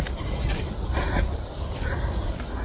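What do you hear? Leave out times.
Insects singing in a steady chorus, one unbroken high-pitched buzz with a low rumble beneath it.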